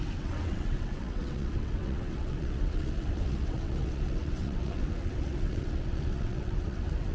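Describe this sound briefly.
Steady low outdoor city rumble with a faint constant hum, the background noise of traffic and machinery around an urban building.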